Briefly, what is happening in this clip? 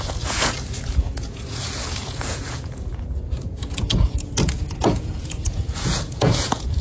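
Dry pine knot being bashed against a tree stump to break it open: a series of sharp wooden knocks.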